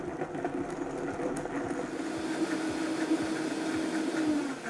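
Vitamix A3500 blender motor running at a steady pitch, blending a liquid chili marinade. It winds down and slows near the end.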